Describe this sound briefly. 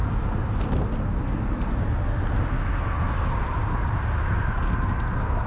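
Steady road-traffic noise of cars passing, over a constant low rumble, with a wavering whine that rises and falls as vehicles go by.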